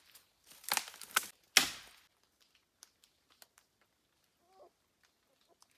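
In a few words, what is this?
footsteps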